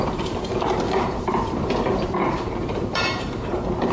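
Old platen letterpress running, its moving parts clacking and clicking about every half second, the loudest clack a little after three seconds in.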